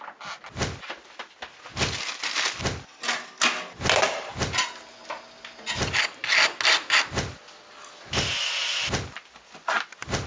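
A string of sharp clicks, knocks and clatters from hands handling kitchen appliances and objects, the loudest knock about four seconds in. A short steady rushing noise follows about eight seconds in.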